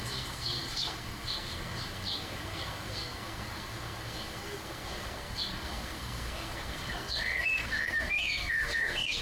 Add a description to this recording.
Birds, wind and neighbours chatting in the backyard of my parents house. Zoom H2 recorder with SP-TFB-2 binaural microphones.